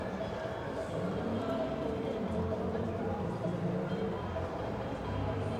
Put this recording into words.
Recorded on Zoom H4n + Rode NTG 1, 14.10. 2015 around midnight.